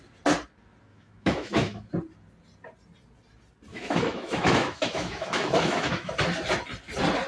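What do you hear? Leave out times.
Trash being crammed into a trash can.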